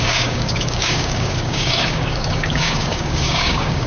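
Shredded green papaya being squeezed and swished by gloved hands in a bowl of water, giving short wet splashes and squishes about once a second as the salt is rinsed out. A low steady hum runs underneath.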